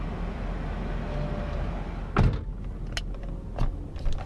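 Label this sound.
car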